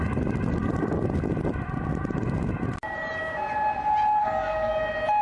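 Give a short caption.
Emergency-vehicle sirens with street traffic noise.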